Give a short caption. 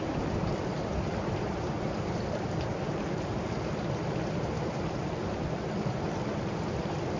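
Swollen, muddy stream rushing along with rain falling on it: a steady wash of flowing water and rain.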